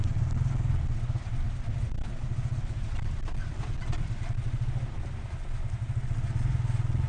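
Steady engine drone of a motor vehicle, heard from inside its passenger compartment while riding, with road noise and scattered rattles and knocks.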